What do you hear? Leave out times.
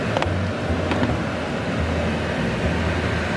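Kitchen exhaust fan running steadily over a gas stove: an even rushing noise with a low hum.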